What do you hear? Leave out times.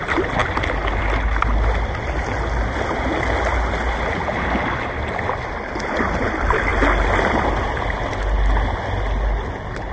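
Small sea waves lapping and washing over shoreline rocks, swelling several times, with a low rumble under them through the first two-thirds.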